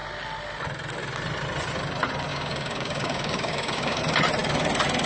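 Massey Ferguson 4275 tractor's diesel engine running steadily while pulling a three-disc reversible disc plough, growing louder as it comes closer. A few short sharp knocks are heard over the engine.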